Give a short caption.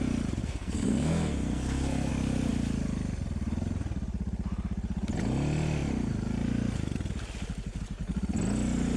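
Suzuki DR650's single-cylinder four-stroke engine running at low revs.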